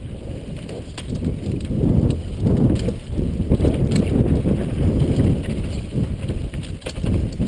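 Mountain bike riding fast down a dry dirt singletrack: a continuous low rumble from the tyres rolling over dirt and stones, broken by many short, sharp rattles and clicks from the bike jolting over bumps.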